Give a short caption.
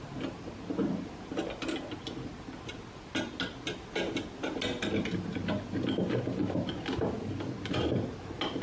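Thin wire rods of an oil lamp's lifting mechanism clicking and scraping against the lamp's painted metal frame as they are fitted into their guides by hand.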